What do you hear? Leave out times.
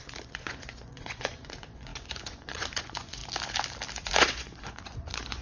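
Foil wrapper of a trading card pack crinkling and crackling as it is torn and peeled open by hand.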